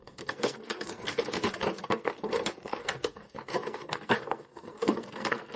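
Cardboard and plastic action-figure packaging being handled and opened by hand: a dense, continuous run of rapid crackles and rustles.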